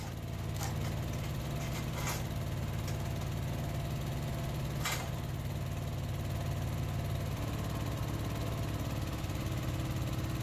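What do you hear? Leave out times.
An engine running steadily at a low, even drone.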